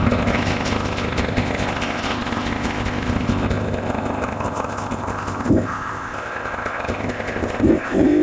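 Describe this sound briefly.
Enduro dirt bike engine running under load on a rocky trail climb, revved up and down repeatedly with rising and falling pitch.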